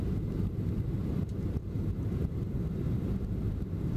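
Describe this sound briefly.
Steady low drone of a Boeing 737-400's CFM56-3 turbofan engines and rushing airflow, heard inside the passenger cabin on descent.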